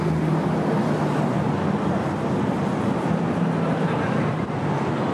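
City street traffic noise: a steady wash of road vehicles with a low engine hum underneath.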